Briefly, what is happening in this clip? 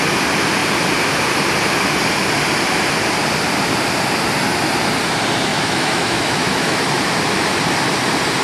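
Steady rush of a tall cascading waterfall and the rocky river rapids below it.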